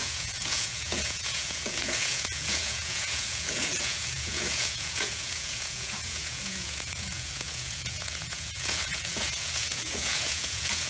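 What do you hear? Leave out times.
Ground beef sizzling as it browns in a wok, stirred with a large metal spoon that clicks and scrapes against the pan many times.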